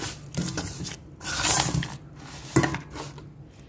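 Wooden chopsticks mixing raw pork bones with salt, seasoning and oil in a nonstick pot: irregular soft scrapes and squelches with a few light clicks of the sticks against bone and pot, as the seasoning is worked in.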